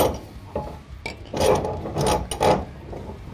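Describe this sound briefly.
A stubborn screw being turned out of a Winchester Model 190's aluminum receiver.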